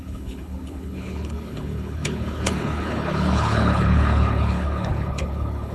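A 1979 Ford 3600 tractor's three-cylinder diesel engine running. It grows louder to a peak about three and a half seconds in, then eases back down. A few faint clicks come through over the engine.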